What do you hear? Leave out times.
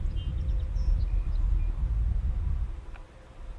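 Wind buffeting the microphone outdoors.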